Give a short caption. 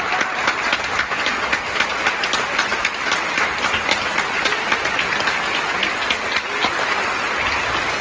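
Concert-hall audience giving a standing ovation.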